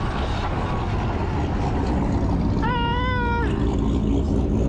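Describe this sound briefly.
Steady low rumble of vehicles and wind noise.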